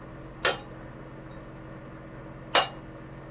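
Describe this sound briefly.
An exhaust diverter solenoid clicking as it is switched on and off from a battery: four sharp clacks, in two pairs, as the plunger pulls in and snaps back. Strong and regular, it would appear to be working normally, which points, perhaps, to a restriction in the diverter valve itself.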